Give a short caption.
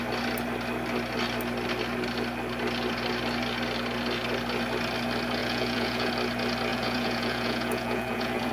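Monarch 10EE lathe running steadily: a constant hum with a busy mechanical rattle over it, the gear-train noise the owner still hears and traces to the upper part of the machine.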